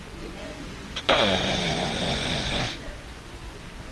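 A man's long, strained, wheezy groan that falls in pitch, starting about a second in and lasting nearly two seconds: an imitation of someone straining to get up.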